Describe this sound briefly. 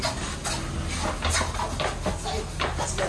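Scattered clinks and knocks of dishes and cookware being handled, over a low steady hum.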